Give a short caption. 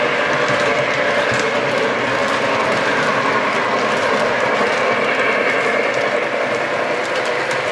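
O gauge model train running on the layout's track: a steady rolling rumble of wheels and drive motors, with light clicking of the wheels over the rail joints.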